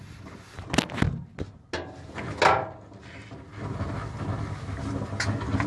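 Knocks, clatter and a scrape of a phone being handled and set down against a painted metal vehicle body. About three and a half seconds in, a steady low rumble takes over.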